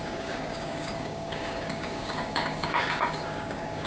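Metal spoon stirring a dry powder mix in a glass bowl: a faint, soft scraping, with a few light taps against the glass near the end.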